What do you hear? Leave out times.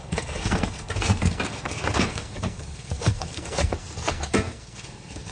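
Roofing work on a shingle roof.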